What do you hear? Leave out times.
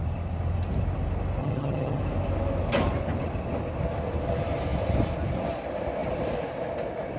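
Train running on the rails with a continuous rumble.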